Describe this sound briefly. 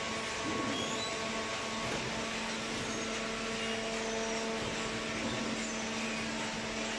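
Horizontal cardboard baler plant running: a steady mechanical hum of motors and hydraulics, a few constant tones over a broad rushing noise.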